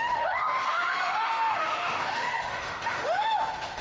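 A classroom of teenage students cheering and shouting together, many voices at once, with laughter mixed in.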